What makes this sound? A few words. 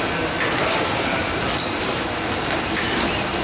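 steam engine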